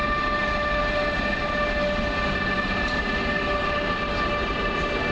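Intermodal freight train hauled by an SBB Cargo electric locomotive passing at speed, its wagons rumbling over the track. A steady high ringing tone with overtones runs over the rumble and stops shortly before the end.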